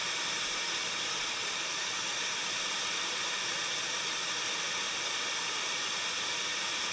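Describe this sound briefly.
Air-acetylene torch flame burning with a steady hiss, heating a tube joint for brazing.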